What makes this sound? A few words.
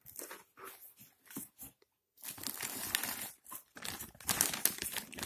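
packaging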